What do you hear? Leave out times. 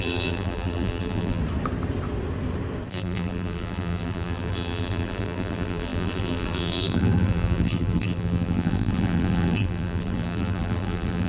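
Steady roadside traffic noise.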